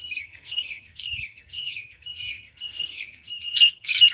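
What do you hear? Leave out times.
Grey francolin calling.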